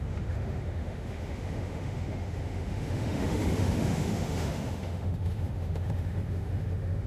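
A vehicle engine running steadily under wind buffeting the microphone, with a louder rush of wind about three seconds in.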